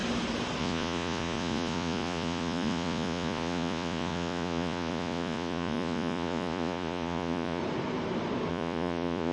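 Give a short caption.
Madrid Metro Serie 2000A electric train pulling away through an underground station: a steady, loud rumble of wheels and running gear.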